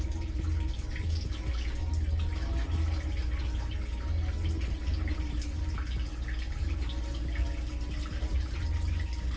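Water running and splashing inside a Hoshizaki ice machine, over a steady low hum from its water circulation pump motor.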